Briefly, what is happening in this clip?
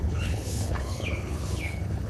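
Small birds chirping in the background: several short, falling chirps. They sound over a steady low rumble.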